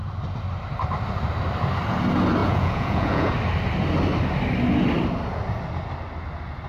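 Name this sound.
train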